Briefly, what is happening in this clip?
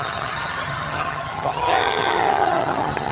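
Volleyballs being hit and bouncing on the courts of a busy, echoing sports hall, over steady crowd chatter, with short high whistle blasts.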